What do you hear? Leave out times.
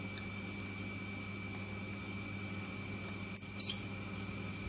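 Lovebirds giving short, high, sharp chirps, one or two at a time.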